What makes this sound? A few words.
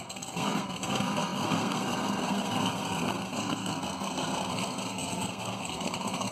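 car engine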